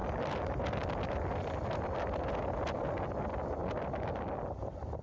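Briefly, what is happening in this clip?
Loud, continuous wind buffeting the microphone of a moving camera in strong storm wind.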